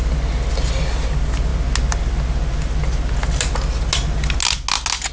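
Plastic clicks and rattles of a wireless car phone charger mount being handled and fitted together: a few sharp separate clicks, then a quick cluster of louder ones near the end, over a steady low hum.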